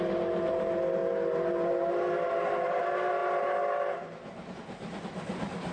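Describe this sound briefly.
C57 180 steam locomotive working hard, its exhaust chuffing in a rapid, even beat as it passes.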